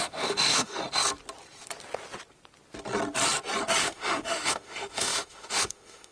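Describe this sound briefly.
Drawknife scraping and shaving bark off a freshly cut pole in quick repeated strokes.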